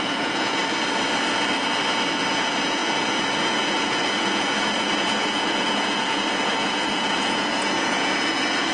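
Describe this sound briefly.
Vertical milling machine running.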